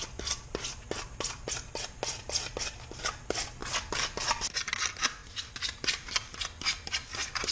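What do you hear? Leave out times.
Hand rasp scraping a white deer ear liner in quick, even back-and-forth strokes, shaping the liner to fit the ear.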